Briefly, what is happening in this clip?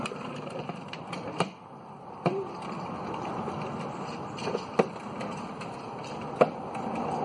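Hard plastic wheels of a child's ride-on toy motorbike rolling over coarse tarmac: a steady grinding rolling noise broken by scattered clicks and knocks, growing louder and softer as it moves.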